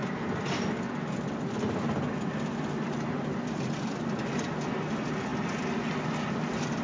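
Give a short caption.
Steady drone of a 1968 GMC 4903 bus coach under way, its diesel engine and road noise heard from inside the driver's cabin.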